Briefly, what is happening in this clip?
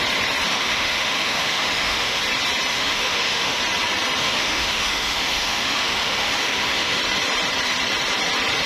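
Band sawmill blade cutting lengthwise through a large mahogany log: a steady, unbroken sawing noise with a faint high whine, over the running machine.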